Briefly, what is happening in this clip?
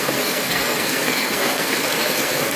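Shallow forest stream running and trickling over rocks, a steady rush of water.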